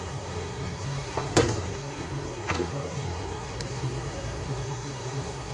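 A plywood drawer handled and turned over: a sharp wooden knock about one and a half seconds in, the loudest sound, and a lighter knock about a second later, over a steady low hum.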